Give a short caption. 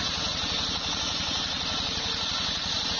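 Stationary single-cylinder diesel engine running steadily under load, belt-driving a homemade circular saw bench as its blade rips lengthwise through a sengon log.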